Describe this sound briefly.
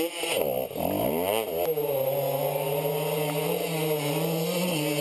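Enduro dirt bike engine running under the rider, its pitch rising and falling over and over with the throttle on a forest trail.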